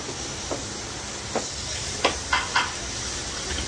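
Magnetless TFX HO scale slot cars running laps on the track, a steady hissing whir, with a few short clicks about two to three seconds in.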